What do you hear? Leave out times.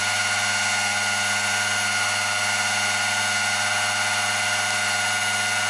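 Rollback tow truck's hydraulic winch system running as a car is let down the tilted bed on its cable.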